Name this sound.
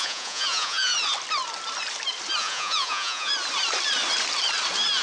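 seabirds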